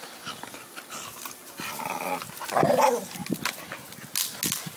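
Two dogs, one a Staffordshire bull terrier, playing tug-of-war with a rope toy, with a short, loud dog cry about three seconds in and a few sharp clicks a little later.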